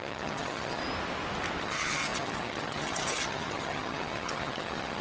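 Open-air field hiss, with a short rustling scrape about one and a half seconds in and a weaker one about three seconds in, from an ox-drawn wooden plough being worked through dry soil.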